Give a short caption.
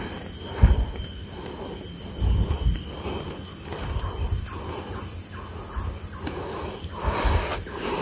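Forest insects chirping in repeated pulsed bursts over a steady high-pitched whine, with a few low thumps in between.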